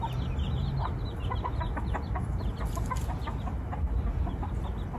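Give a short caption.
Baby chicks peeping continuously, many short high cheeps overlapping, over a steady low rumble.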